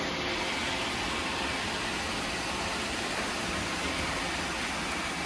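Many robot vacuum cleaners running at once, a steady whirring hiss of their suction fans and brushes.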